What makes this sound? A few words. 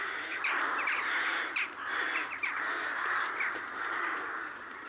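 crow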